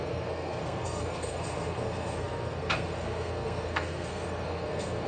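A steady low hum with a few light, sharp taps of a marker on paper and tabletop, the clearest about two and a half seconds in and near the end.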